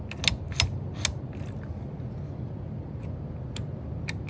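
Metallic clicks and clacks from a five-speed dirt bike/ATV transmission worked by hand in its open case: the shift drum and forks are turned to slide the gears' dog teeth into third gear. The clicks come several in quick succession in the first second and a half, then a few scattered ones near the end, over a steady low hum.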